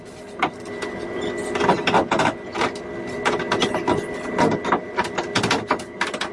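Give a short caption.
Irregular knocks, taps and clatter from handling a fibreglass vanity module hung on a lifting strap, as it is worked into place and test-fitted. Under them runs a steady background hum.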